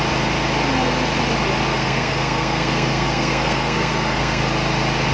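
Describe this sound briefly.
Steady room noise: a low, even electrical hum under a constant hiss, with no distinct handling sounds.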